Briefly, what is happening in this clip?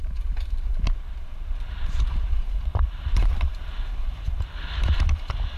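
Ride-along sound of a bike going fast down a bumpy dirt trail: steady wind rumble on the microphone, with frequent knocks and rattles from the bike over bumps.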